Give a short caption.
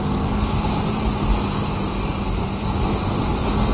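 Road traffic: motor vehicles' engines running.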